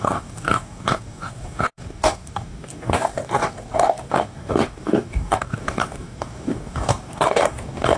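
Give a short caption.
Close-miked biting and chewing of a white chalk bar.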